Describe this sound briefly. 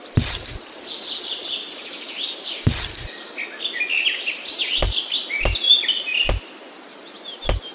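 Birds chirping and singing in repeated bursts of quick, high notes.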